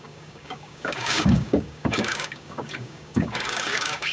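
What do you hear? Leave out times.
Water slapping a small boat's hull with irregular knocks, and two bursts of a boat-fishing reel being wound as a hooked conger eel is pumped up out of a snag on the bottom.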